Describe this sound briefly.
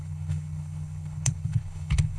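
Scattered clicks of a computer mouse and keyboard, about seven at irregular intervals, over a steady low electrical hum.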